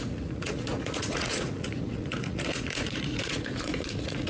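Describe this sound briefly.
A pregnancy test's wrapper crinkling as it is pulled open by hand and the test taken out: a quick, irregular run of small crackles and rustles.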